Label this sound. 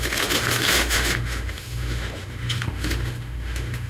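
paper packaging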